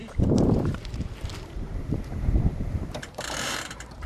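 Wind buffeting the microphone: low rumbling gusts, loudest about half a second in, with a few small knocks and a brief hiss near the end.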